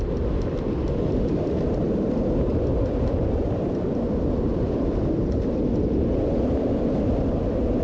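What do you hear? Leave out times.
Wind rushing over the microphone of a camera on a bicycle coasting fast downhill, mixed with the road noise of the ride.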